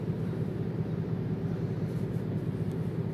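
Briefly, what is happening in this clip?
A steady low hum throughout, with a crow cawing.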